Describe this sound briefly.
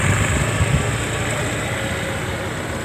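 Small motor scooter riding past.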